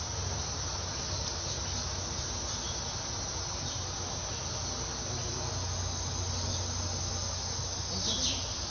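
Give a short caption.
Steady, high-pitched chorus of insects droning without a break, with a low rumble coming and going underneath.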